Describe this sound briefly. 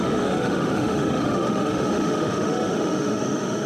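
Hoover Discovery bagless cylinder vacuum cleaner's motor running with its inlet sealed by a vacuum gauge, pulling about 120 inches of water lift.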